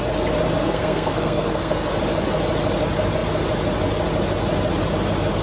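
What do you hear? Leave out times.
A Range Rover's 3.6 TDV8 diesel V8 is cranked on the starter.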